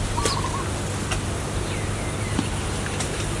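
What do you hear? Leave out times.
Outdoor rural ambience: scattered faint bird chirps over a steady low background rumble.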